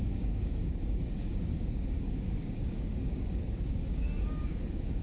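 Steady low roar of a jet airliner's cabin noise, engine and airflow heard from a window seat during the descent on approach to landing.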